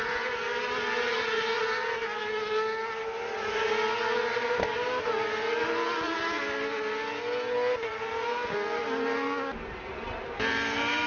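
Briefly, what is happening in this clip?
Superbike racing engines at high revs, many at once, their pitch rising and falling with throttle and gear changes as the field races through the corners.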